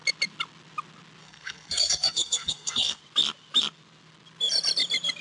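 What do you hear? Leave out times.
Bald eagle giving repeated chattering calls.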